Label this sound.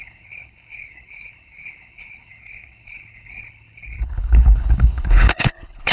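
cricket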